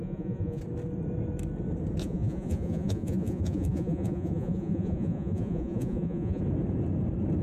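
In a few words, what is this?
airplane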